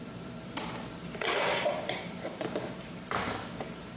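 Mostly near silence while milk is poured from a small carton into a glass mug of coffee, with a few soft knocks and clicks from handling the carton, its cap and the mug. The loudest knock comes about one and a half seconds in.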